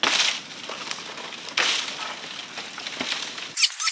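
Hatchet chopping into a dead log: two loud blows about a second and a half apart, then lighter knocks and a quick run of sharp clicks near the end.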